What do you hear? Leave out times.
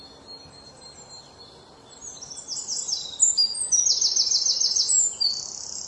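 Small birds chirping and twittering in the background.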